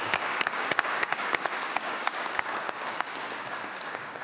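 Audience applauding, with single sharp claps standing out over the steady clapping. It fades gradually in the last second or so.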